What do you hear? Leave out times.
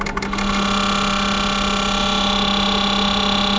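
Fuel injectors from a 2.0 TFSI petrol engine firing on an injector cleaner and tester during a spray test that checks all four for differences in delivery. After a short beep, the machine hums steadily and the injectors click rapidly.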